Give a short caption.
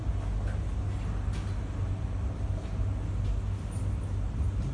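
Running noise inside a Kawasaki & CSR Sifang C151A metro train carriage: a steady low rumble.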